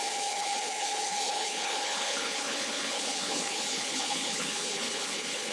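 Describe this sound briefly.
Bare vacuum cleaner motor running at high speed, fed through a variac and step-up transformer at well over its rated voltage, straight to the brushes.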